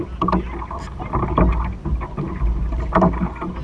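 Small waves lapping and slapping against the side of an aluminum fishing boat: irregular knocks and splashes over a low wind rumble, with the loudest slaps about one and a half and three seconds in.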